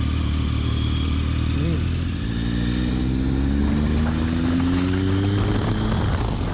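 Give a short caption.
Triumph Speed Triple 1050's three-cylinder engine running on the move, heard from the rider's seat over wind noise.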